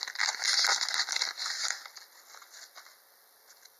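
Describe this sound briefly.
Foil wrapper of a Pokémon booster pack being torn open and crinkled by hand.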